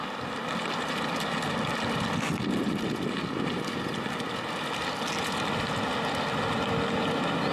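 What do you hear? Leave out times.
Volkswagen e-Golf electric car rolling across concrete, a steady tyre-and-road noise mixed with wind on the microphone.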